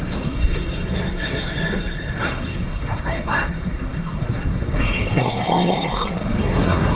Hongkou District, Shanghai - walking in the Street
Walking along the street, The crowd and the sound of the store, Traffic Sound, Zoom H6+ Soundman OKM II
23 November, 12:16